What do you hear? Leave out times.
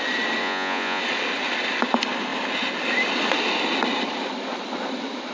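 Steady airflow rushing over the camera during a paraglider flight, with sharp clicks or snaps at irregular intervals, about a dozen in all.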